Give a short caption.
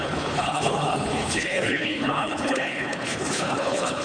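Ballpark ambience: indistinct voices over a steady, dense din that never drops away.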